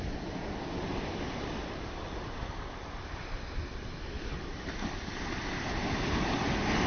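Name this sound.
ocean waves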